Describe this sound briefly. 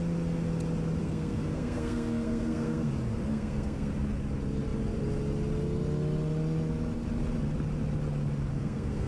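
Onboard sound of a Suzuki Hayabusa's inline-four engine under way, with wind rush. The revs dip and recover several times.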